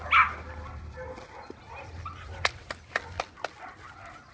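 A dog gives one loud bark just after the start while two dogs play rough. Later comes a quick run of five or six sharp clicks, and a low steady hum lies underneath for the first few seconds.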